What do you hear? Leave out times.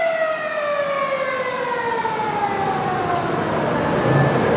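Fire engine siren wailing.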